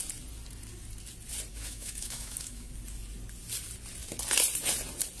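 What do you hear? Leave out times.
Crunchy slime packed with white foam beads being squeezed and kneaded by hand, giving an uneven run of crackles and squelches.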